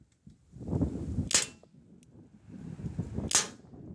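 Crosman 1077 CO2 pellet rifle firing two shots about two seconds apart, each a sharp crack, with a low rumbling noise between them.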